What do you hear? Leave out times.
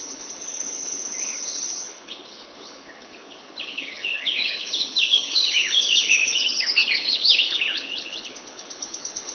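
Birds chirping and singing.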